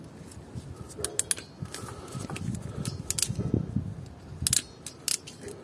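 Several sharp clicks of a hand tool working on a wire joint, some in quick pairs, over rustling and handling noise of the wires.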